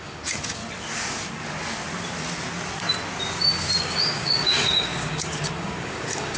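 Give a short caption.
Pruning shears snipping the leaf axils and side leaves off chrysanthemum stems.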